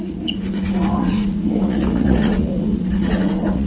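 Red felt-tip pen scribbling on paper, colouring in a block with faint, quick back-and-forth scratchy strokes, over a faint steady hum.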